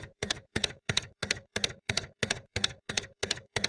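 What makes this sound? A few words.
typewriter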